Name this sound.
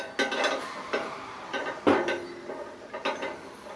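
lifting chains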